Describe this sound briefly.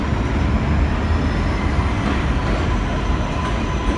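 New York City Subway J train pulling into an elevated station: steady rumble of the cars on the track.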